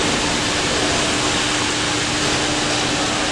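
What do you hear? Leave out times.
Steady rushing and splashing of churning water at the surface of a large aquarium tank.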